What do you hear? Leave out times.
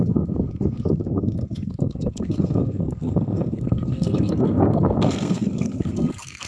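Shallow sea water splashing and sloshing as a gill net is hauled and shaken by hand while wading.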